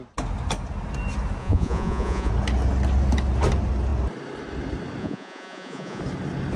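Gas-station forecourt noise: a low rumble of vehicles, with a few sharp clicks as the fuel pump's buttons and the nozzle are handled during refuelling.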